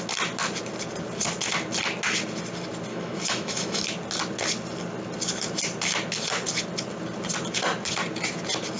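Tarot cards being shuffled by hand: a run of irregular sharp snaps and flicks of card edges, clustered in bursts with short pauses between.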